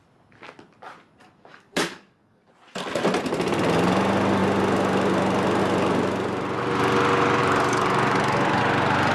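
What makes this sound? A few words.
lawn mower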